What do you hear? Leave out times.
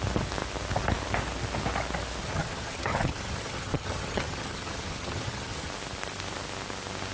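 Steady hiss and low hum of an old 1930s film soundtrack, with scattered crackles and pops.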